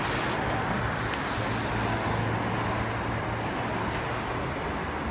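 City street traffic: vehicles passing, a steady low rumble with a low engine hum swelling in the middle, and a brief hiss just after the start.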